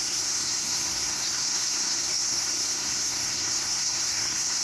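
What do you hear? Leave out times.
Gas-engine portable bandsaw mill sawing through a hard, dry sinker maple log: a steady engine drone under the high hiss of the band blade in the wood.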